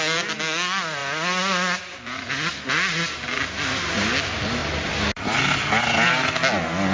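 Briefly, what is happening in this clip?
Enduro dirt-bike engines revving hard, the pitch rising and falling quickly as the throttle is worked on a steep, loose dirt climb.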